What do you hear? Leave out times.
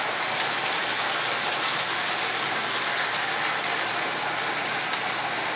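Large-scale model train, a small 0-4-0 locomotive pulling nine cars around a circle of track at about 35% power: a steady rolling rumble of wheels on the rails, with intermittent high-pitched squeaks.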